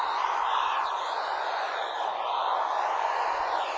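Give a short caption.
FM hiss from a Kenwood TH-D72A handheld radio with its squelch open on the SO-50 satellite downlink.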